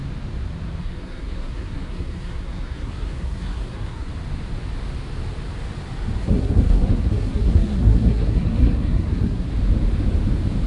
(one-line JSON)
{"title": "Zhongzheng Rd., Keelung City - Traffic Sound and Thunderstorms", "date": "2016-07-18 14:43:00", "description": "Traffic Sound, Thunderstorms", "latitude": "25.13", "longitude": "121.74", "altitude": "4", "timezone": "Asia/Taipei"}